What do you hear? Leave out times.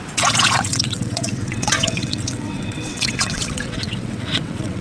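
Water splashing and dripping in a stainless steel bowl as whole and cut fish are washed by hand and lifted out, in short irregular splashes.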